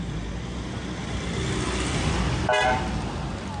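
An ambulance pulling in, its engine and tyre noise growing, then two short, loud blasts of its horn, the second near the end.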